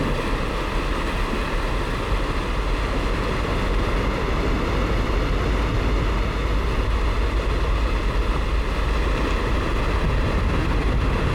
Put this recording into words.
Sound of the waves, Binaural recordings, Zoom H4n+ Soundman OKM II + Rode NT4